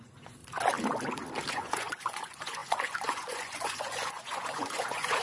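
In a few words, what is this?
water splashing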